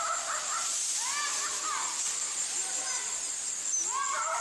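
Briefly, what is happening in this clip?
Birds calling in short arching, crow-like calls several times over the field, over a steady high-pitched insect drone.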